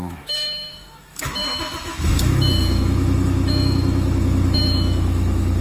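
A car engine cranked briefly by the starter about one and a half seconds in, catching at once and settling into a steady idle. A two-tone dashboard chime sounds repeatedly, about once a second, before and after the start.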